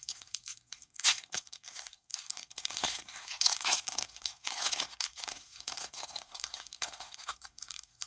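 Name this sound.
foil wrapper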